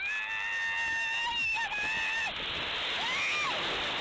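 A child's long, high-pitched scream held for about two and a half seconds, then a shorter rising-and-falling shout, as a big sea wave comes in. The rush of the breaking wave grows louder in the second half.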